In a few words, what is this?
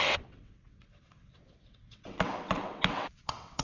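hammer drill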